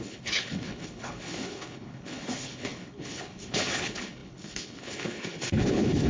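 Paper rustling as sheets and envelopes are handled and shuffled, with two sharp clicks. Near the end it cuts to a louder, steady rushing noise.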